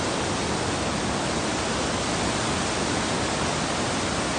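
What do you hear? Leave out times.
Muddy river in flood rushing past: a steady, loud, unbroken rush of churning water.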